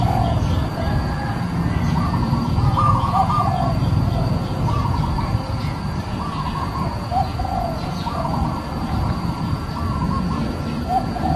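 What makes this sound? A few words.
bird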